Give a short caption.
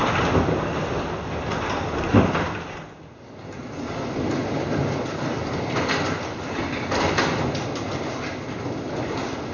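Storm-force wind gusts buffeting the shop, its sectional garage doors rattling and banging in their tracks.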